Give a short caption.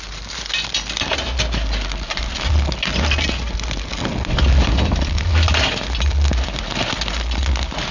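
Dry twigs crunching, crackling and snapping as they are pushed by hand into a small metal firebox stove with a fire burning in it, with irregular sharp clicks throughout and a low rumble underneath.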